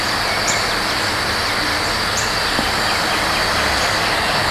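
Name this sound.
breathing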